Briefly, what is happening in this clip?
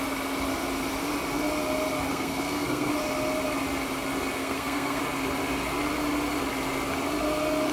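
The motors of an RC Liebherr R934 scale model excavator whirring steadily as it works its boom and bucket, the pitch shifting a little as the load changes.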